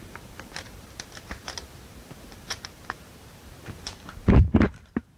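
Small clicks and rattles as a Benjamin Armada PCP air rifle is handled and reloaded, then one loud, low-pitched shot through a 3D-printed suppressor about three-quarters of the way in, followed by a couple of lighter knocks.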